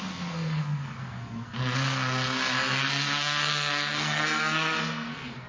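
Rally car engines at speed. The first car's engine note drops in pitch over the first second and a half. A little under two seconds in, another engine comes in abruptly, holding a steady note with a broad hiss, and it fades near the end.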